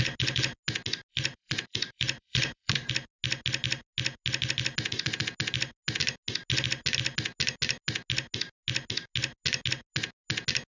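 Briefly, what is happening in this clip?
Typing on a computer keyboard: a fast, uneven run of keystroke clicks with a few brief pauses.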